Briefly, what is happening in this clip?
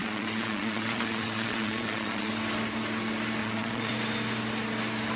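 Horizontal hydraulic baler with feed conveyor running: loud, steady machinery noise with a steady hum.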